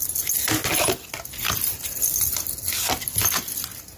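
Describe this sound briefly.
Tarot cards being handled and laid down on a cloth-covered table: an irregular run of light taps, flicks and slides.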